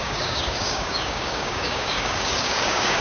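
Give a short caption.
Small birds chirping over and over above a steady outdoor hiss.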